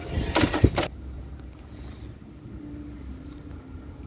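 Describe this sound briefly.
Level-crossing barrier arms rising.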